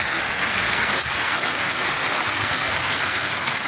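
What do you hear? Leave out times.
Hailstorm: hail and heavy rain driven by strong wind onto a street, a steady dense hiss, with a couple of dull low bumps late on.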